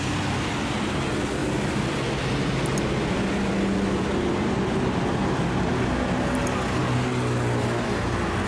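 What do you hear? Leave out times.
Heavy diesel trucks passing on a wet road: a steady hiss of tyres through water over a low engine drone that swells and fades as each vehicle goes by.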